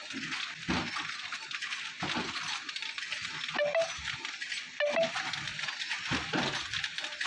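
Flow-pack wrapping machine running, a steady mechanical clatter with metallic knocks about every second and a quarter. Two louder ringing clinks come about three and a half and four and a half seconds in.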